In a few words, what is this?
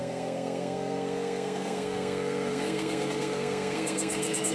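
turbocharger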